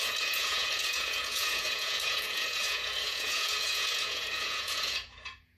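A set of small rune pieces being shaken and mixed together: a dense clatter of many small clicks that stops suddenly about five seconds in.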